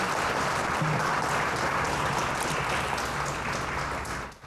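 Audience applauding, steady, dying away about four and a half seconds in.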